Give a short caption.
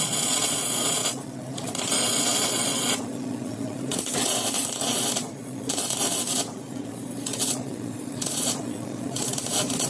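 Wire-feed welder crackling in short bursts with brief gaps as stitch welds are laid along the seam of a shortened steel pickup bed.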